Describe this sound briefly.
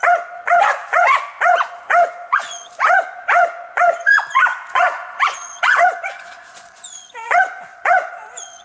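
Hounds barking treed, reared up against the trunk.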